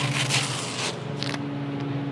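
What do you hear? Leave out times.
Masking tape being peeled off a car's painted A-pillar.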